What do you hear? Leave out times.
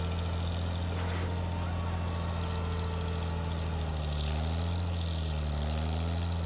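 Older farm tractor's engine running while driving along, heard from the seat just behind its upright exhaust stack.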